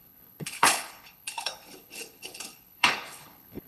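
Metal cookware and utensils clanking as they are handled on the stovetop: a run of sharp knocks with short ringing, the loudest about a second in and again about three seconds in, with lighter clinks between.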